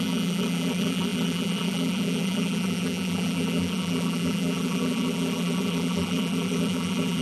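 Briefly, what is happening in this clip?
Electric truck-camper jacks running together, a steady motor whine as they lift the camper.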